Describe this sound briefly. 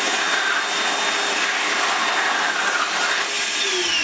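BioDrier BioLite 900-watt high-speed hand dryer, running with its heater off.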